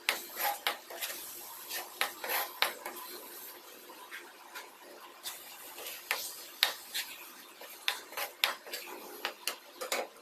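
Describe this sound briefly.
Steel ladle scraping and clinking against a non-stick pan while stirring a thick mango barfi mixture, in irregular strokes with longer runs of scraping.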